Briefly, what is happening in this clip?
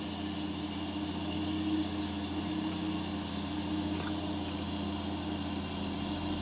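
Heavy diesel truck engine running under load, growing steadily louder as the truck approaches.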